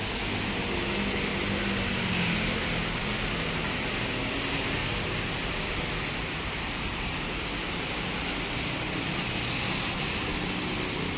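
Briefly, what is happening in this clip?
Steady road traffic.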